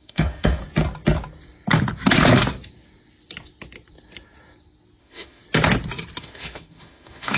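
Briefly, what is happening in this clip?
Metal clacks and knocks from brake pads, retaining pins and hand tools being handled at a disc brake caliper, coming in several short clusters, a few with a brief metallic ring.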